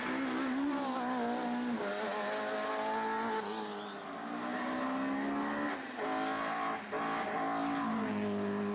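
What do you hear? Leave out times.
Hillclimb race cars, among them a Renault Mégane and a Ford Escort Mk2, accelerating hard up the course one after another. The engines rev high, and the pitch climbs and falls back over and over as the drivers shift gears and lift briefly for the bends.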